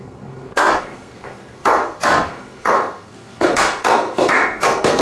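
A small group of people slow-clapping: single claps about a second apart that quicken into faster clapping from about halfway through.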